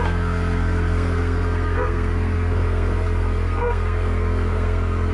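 A dog whimpering in four short, high squeaks, roughly every two seconds, over a steady low electrical hum.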